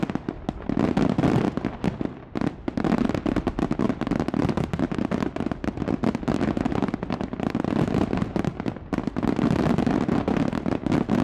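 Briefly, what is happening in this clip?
Professional display fireworks: aerial shells bursting in a dense, continuous barrage, bangs packed closely together with crackling stars between them.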